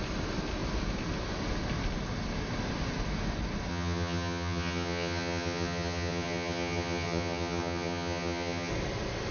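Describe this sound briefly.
Steady in-flight cabin noise inside an Avro RJ85 airliner: the even rush of airflow and its four turbofan engines, with a faint high tone running through it.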